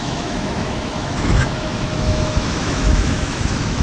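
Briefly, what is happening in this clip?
Sea swell surging and washing against a rock ledge.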